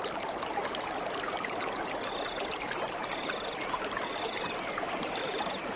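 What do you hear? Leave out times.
Water running steadily over a small rocky cascade into a pool.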